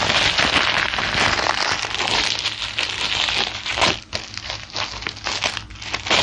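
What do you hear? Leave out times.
Clear plastic film wrapping crinkling as it is torn open and pulled off a calendar by hand.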